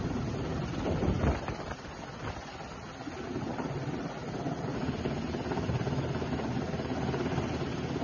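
Coast Guard MH-60T Jayhawk helicopter hovering overhead during a hoist rescue: a steady rotor and engine noise, with its downwash buffeting the microphone. The noise dips briefly about one and a half seconds in.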